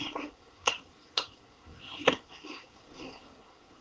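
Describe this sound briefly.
Metal spoon clinking against an enamel bowl while scooping potato curry, about ten sharp clinks, some in quick pairs, with wet chewing and mouth sounds in between.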